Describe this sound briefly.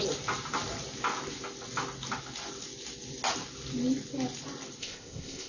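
Beaten eggs frying in hot oil in an aluminium wok.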